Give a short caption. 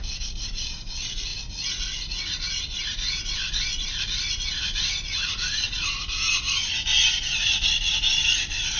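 Steel knife blade stroked rapidly back and forth on a wet Naniwa Professional 600-grit whetstone, a steady rasping scrape.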